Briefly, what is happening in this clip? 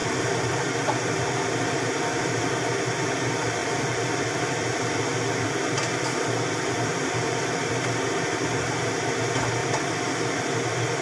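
Wooden spatula stirring and scraping vegetables in a frying pan.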